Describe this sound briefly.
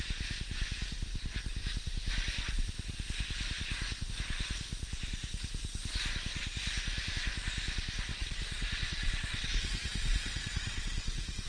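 Vacuum cleaner running with a steady hissing suction, its sound shifting briefly a few times as the nozzle is drawn over a dog's coat and the floor.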